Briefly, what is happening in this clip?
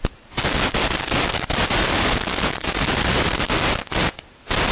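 Loud, harsh static hiss that keeps cutting in and out in rapid, irregular bursts.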